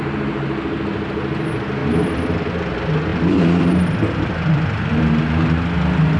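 Lamborghini Huracán Performante's 5.2-litre V10 running at low revs, with a short rise in revs about three seconds in.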